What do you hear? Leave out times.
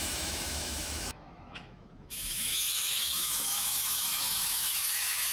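Steaks frying on a hot flat griddle over a portable gas stove.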